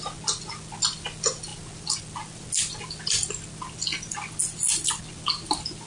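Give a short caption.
A person eating close to the microphone.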